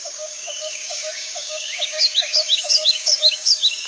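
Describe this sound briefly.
Bird and insect soundscape: birds chirping over a steady high insect drone.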